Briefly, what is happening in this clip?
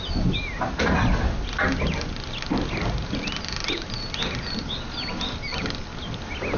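Small songbirds chirping throughout, with a few irregular wooden knocks and thumps from a wooden hand loom being worked.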